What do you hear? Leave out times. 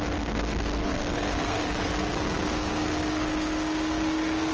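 Stock car's V8 engine at racing speed heard from inside the cockpit.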